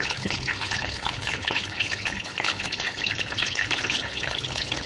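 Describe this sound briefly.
Salmon steaks frying in hot oil in a nonstick pan: a steady sizzle full of small crackling pops.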